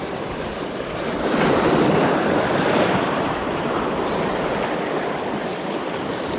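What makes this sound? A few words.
ocean waves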